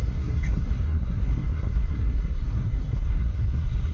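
Car driving on a city street, heard from inside the cabin: a steady low rumble of engine and road noise.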